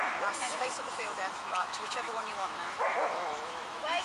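A dog barking: two short barks, one right at the start and one about three seconds in, over faint talk.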